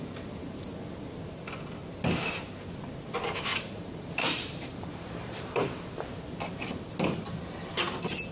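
Hand tools and stainless steel pump parts being handled on a tabletop: a pick and snap ring pliers picked up and set down, and a metal pump housing touched. A scattered series of about a dozen sharp clicks and knocks, the loudest about four seconds in.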